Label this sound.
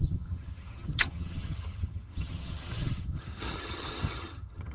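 wind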